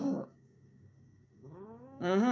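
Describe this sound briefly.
Domestic cat yowling and growling in protest while its claws are being trimmed.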